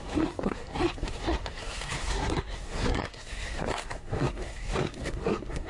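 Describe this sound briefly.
Shaved ice being bitten and chewed close to a clip-on microphone.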